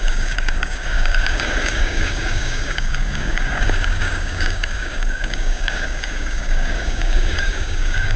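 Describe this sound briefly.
Wind buffeting the microphone of a pole-held action camera while a snowboard slides and scrapes over snow, a steady rushing noise with scattered knocks.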